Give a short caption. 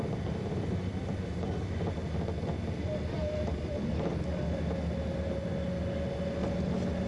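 Car engine running with steady road noise, heard from inside a moving car.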